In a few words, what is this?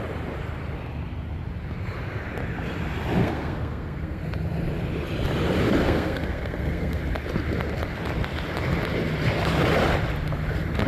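waves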